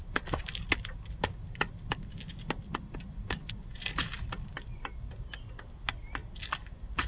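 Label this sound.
bird pecking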